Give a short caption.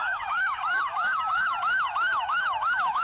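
Several vehicle sirens sounding together: fast yelps layered over slower wails that rise and fall.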